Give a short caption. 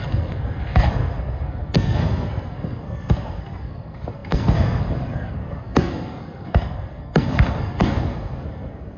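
Fireworks finale.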